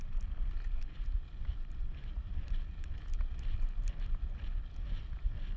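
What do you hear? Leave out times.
Wind buffeting the microphone of a fast-moving e-bike on a rough dirt trail, with the bike rattling and knocking over bumps and a steady whine underneath.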